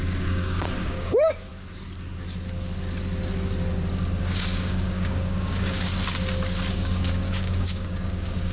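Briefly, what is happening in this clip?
A diesel machine idles steadily in the background while dry sticks and brush crackle underfoot.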